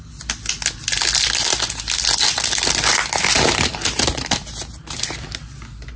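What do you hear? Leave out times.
Foil wrapper of a Panini Zenith football trading-card pack being torn open and crinkled by hand.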